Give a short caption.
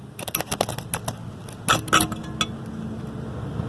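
A series of sharp clinks and taps as a utensil and an ice cube knock against a metal cup of water.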